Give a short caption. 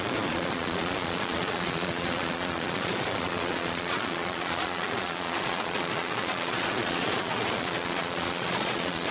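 Ryko SoftGloss Maxx 5 soft-touch automatic car wash running: a steady rushing hiss of water spray and spinning cloth brushes scrubbing a foam-covered vehicle.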